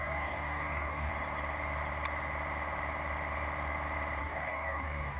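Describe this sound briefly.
Light aircraft's piston engine and propeller droning steadily in the cabin.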